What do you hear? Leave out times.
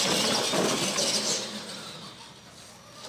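Radio-controlled monster trucks launching and running flat out.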